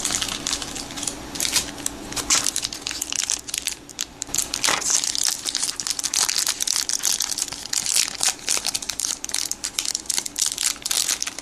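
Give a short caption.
Foil wrapper of a 1992 Donruss Series 2 baseball card pack being torn open and crumpled by hand: a dense run of crinkling and tearing crackles.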